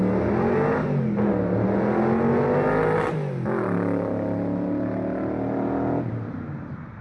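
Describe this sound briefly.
V8 engines of Cobra roadsters accelerating hard past, one after another. Each engine note climbs through a gear and drops sharply at the shift, over and over.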